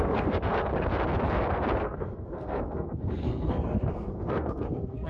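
Wind buffeting a phone microphone, making a loud, fluctuating rumble, with faint voices in the background.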